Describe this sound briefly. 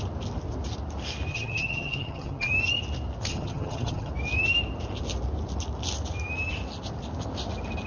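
Calling animals at night.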